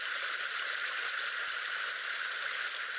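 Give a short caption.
Water trickling steadily down a rock ledge close by, a constant even splashing with no breaks.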